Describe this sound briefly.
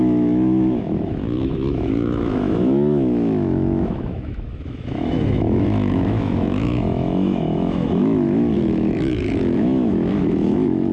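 65cc two-stroke motocross bikes revving hard through the track, the engine pitch repeatedly climbing and dropping as the riders open and close the throttle.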